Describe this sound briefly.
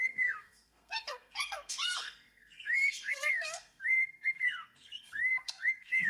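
Pet parrots, a cockatiel and a blue Indian ringneck parakeet, whistling and chirping.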